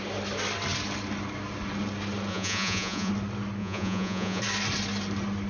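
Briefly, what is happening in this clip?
Fully automatic weighing and packing machine (AC 10 multihead weigher with bagger) running.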